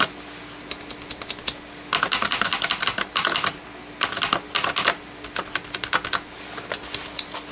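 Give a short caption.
Makeup sponge dabbing acrylic paint through a cardstock stencil onto a paper journal page.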